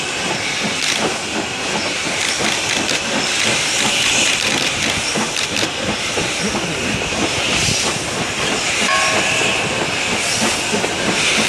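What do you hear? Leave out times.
Steam locomotive 140 C 231, a 2-8-0 Consolidation, working a train of coaches: a regular rhythm of chuffing exhaust beats with steam hiss, growing steadily louder as it approaches.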